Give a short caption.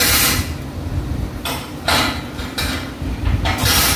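Crocheted yarn fabric being handled and slid across a tabletop as it is spread flat, heard as several short rustles.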